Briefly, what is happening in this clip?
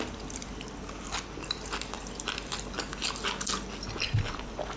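A person chewing and biting food close to the microphone, with many short crisp crunches and wet mouth clicks scattered irregularly.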